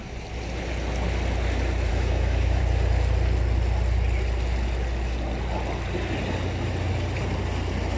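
Canal cruise boat under way: a steady low engine hum under a wash of water and wind noise that swells about half a second in.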